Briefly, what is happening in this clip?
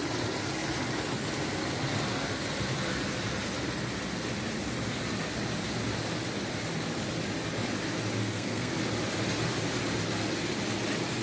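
Märklin H0 model trains running on the layout's metal track, a steady rumble of wheels and electric motors that holds even throughout.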